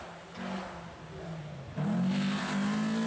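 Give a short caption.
Rally car engine revving hard at high revs, dropping in pitch in steps at each gear change or lift-off.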